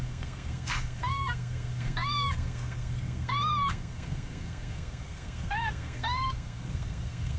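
Newborn Ragdoll kittens mewing as they jostle for a nipple while nursing: about five short, faint mews, each rising then falling in pitch, with a couple of soft clicks between them.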